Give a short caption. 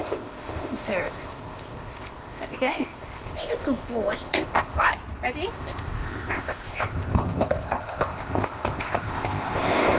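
Horse walking on concrete and tarmac.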